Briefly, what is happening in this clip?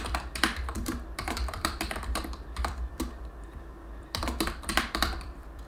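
Typing on a computer keyboard: quick runs of key clicks broken by short pauses, over a steady low hum.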